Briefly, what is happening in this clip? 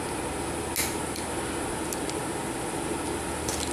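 A few faint, sharp metallic clicks as a small flathead screwdriver works a wrist-pin C-clip into its groove in a Yamaha Banshee piston.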